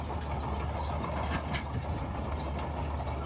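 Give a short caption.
Heavy diesel machinery, a Shantui crawler bulldozer, running steadily and loud.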